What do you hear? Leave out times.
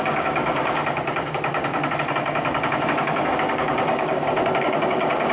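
Rapid, continuous hammering as dried concrete is chipped out of a concrete mixer truck's steel drum, loud and rattling.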